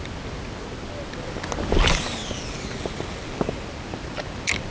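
A spinning rod swished through a cast about one and a half seconds in, followed by a hissing fall-off. Near the end comes one sharp click, the loudest sound, with a few faint ticks early on.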